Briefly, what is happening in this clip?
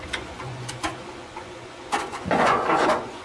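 Knocks, clinks and scraping of tools on the sheet metal of a vehicle's rusted lower A pillar.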